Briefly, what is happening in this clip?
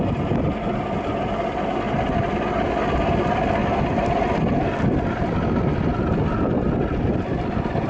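A small boat's motor running steadily at low speed.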